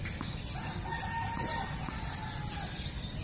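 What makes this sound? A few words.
rooster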